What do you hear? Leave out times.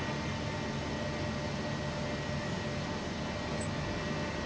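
Engine of a large yellow rig-site forklift loader running steadily, heard from inside its cab, with a steady whine over the engine noise.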